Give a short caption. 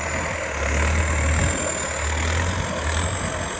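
Kubota M7508 tractor's turbo diesel engine working under load while ploughing, its low engine note rising and falling in pulses.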